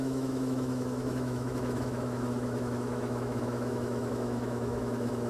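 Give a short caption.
Honda Gyro X (TD01) 49 cc two-stroke three-wheel scooter engine idling with a deep, low note. The idle speed creeps up slowly.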